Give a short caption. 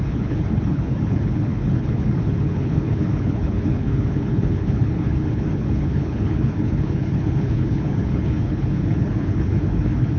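Steady low drone inside the cabin of a Boeing 757-200 in flight: jet engine and airflow noise heard from a window seat beside the wing, with a faint steady hum riding on the rumble.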